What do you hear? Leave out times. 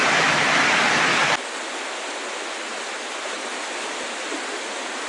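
Steady rushing noise of water during a flash flood.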